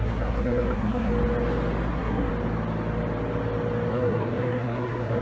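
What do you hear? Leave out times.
Steady low hum of an idling vehicle engine, with a constant higher tone held over it.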